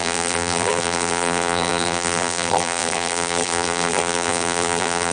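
Whole spices sizzling in a little hot oil in a kadhai, stirred with a wooden spatula that ticks against the pan now and then: a tempering of cumin, fennel and kalonji being browned.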